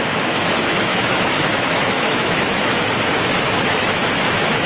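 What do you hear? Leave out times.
Mountain stream rushing over rocks in small cascades: a steady, even rush of falling water.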